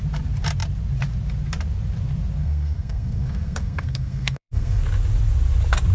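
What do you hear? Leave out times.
A steady low rumble throughout, with scattered light clicks and taps of a plastic laptop casing being handled, closed and turned over.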